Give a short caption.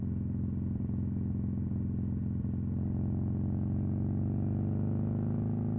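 Harley-Davidson Sportster 883 Iron's air-cooled V-twin running through Cobra slip-on mufflers while riding.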